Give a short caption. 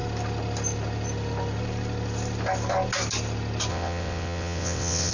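Bobcat T300 skid steer engine running steadily.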